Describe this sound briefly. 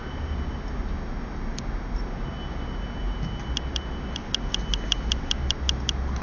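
A couple of light clinks of ceramic paint dishes.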